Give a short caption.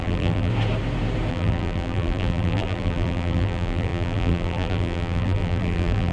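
John Deere 7530 tractor's six-cylinder diesel engine running steadily, heard from inside the cab as an even low hum, with a few faint ticks now and then.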